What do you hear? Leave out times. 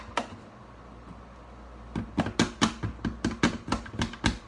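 Spoon mashing avocado in a glass bowl, its edge clicking sharply against the glass. A few scattered taps come first.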